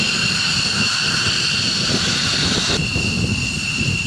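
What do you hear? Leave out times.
Twin jet engines of F-15 fighters whining steadily at idle.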